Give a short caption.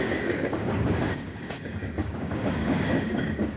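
A slow freight train's covered hopper cars rolling past on steel wheels: a steady rumble with clatter over the rail joints, and a faint high wheel squeal that comes and goes.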